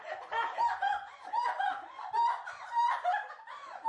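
People laughing, a steady run of short laughs about two or three a second.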